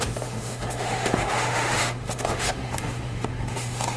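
A small cardboard box being handled and opened by hand: its lid slides and rubs with a scratchy sound, along with light taps and clicks. A steady low hum runs underneath.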